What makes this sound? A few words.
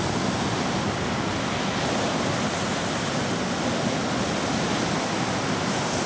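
ocean waves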